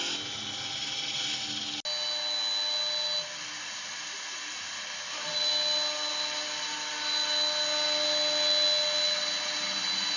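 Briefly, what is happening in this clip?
APEX 1512 three-spindle automatic CNC wood turning lathe cutting three baluster blanks at once: the spindles run with a steady whine while the cutters shave the spinning wood. The cutting noise rises and falls as the tools work along the blanks.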